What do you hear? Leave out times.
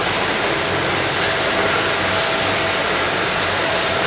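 Meyn automatic poultry evisceration line running: a steady rushing noise of machinery and water spray, with a faint tone that comes and goes and a few scattered clicks.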